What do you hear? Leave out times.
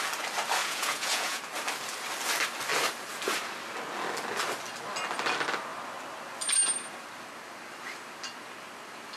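Packing paper rustling and a cardboard shipping box being handled while a shovel kit is unpacked, full of irregular crinkles, clicks and knocks.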